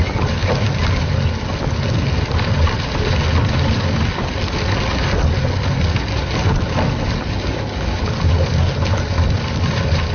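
Wind buffeting a handlebar-mounted action camera's microphone as a Trek 920 gravel bike rolls along a dirt road, with the tyres crunching on grit and small scattered clicks.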